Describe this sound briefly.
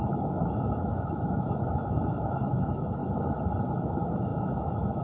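Flowing water heard underwater: a steady, muffled low rush with almost no high end.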